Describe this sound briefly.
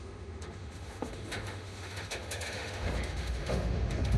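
A Honda CRX that does not yet run rolls off a trailer with its engine off.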